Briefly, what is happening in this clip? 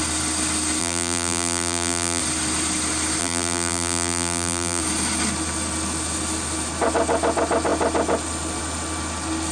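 Metal lathe running steadily while a turning tool cuts the spinning backplate's outer diameter, a constant hum.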